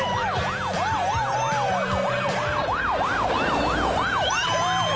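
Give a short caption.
Ambulance siren on a fast yelp.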